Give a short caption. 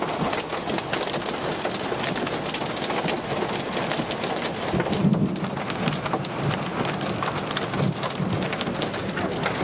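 Heavy rain mixed with small hail pelting pavement and wet ground: a dense, steady hiss flecked with many sharp little ticks of hailstones striking.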